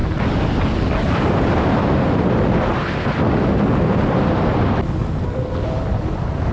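Heavy wind buffeting the microphone of a camera on a moving motorcycle at road speed, with the bike's engine running underneath. The wind noise eases slightly about four and a half seconds in.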